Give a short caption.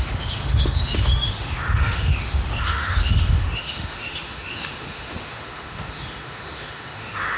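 Spring birdsong: many small birds chirping all through, with a few crows cawing now and then.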